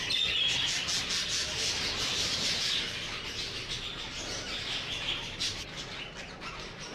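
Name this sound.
budgerigar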